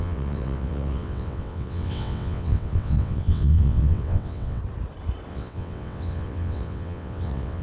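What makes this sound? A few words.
bird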